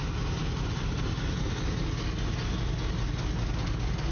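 A Camaro's swapped-in Corvette V8 idling, loud and steady, with most of its sound low and deep.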